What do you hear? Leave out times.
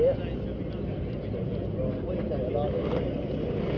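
Several Rotax Junior Max 125cc two-stroke kart engines idling together.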